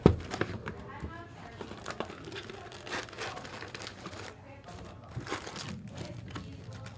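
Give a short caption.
Foil trading-card pack wrappers crinkling and tearing as packs are opened, with scattered faint rustles and light taps as the packs and cards are handled.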